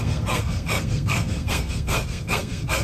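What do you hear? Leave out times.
Two people doing Kundalini breath of fire: rapid, evenly paced breaths pumped through the nose, with a sharp exhale on each stroke.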